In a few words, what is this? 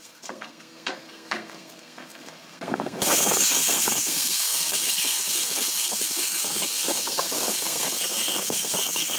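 band saw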